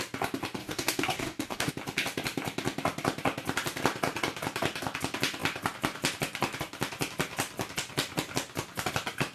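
A deck of tarot cards being shuffled by hand: a rapid run of crisp card clicks, several a second, that stops near the end.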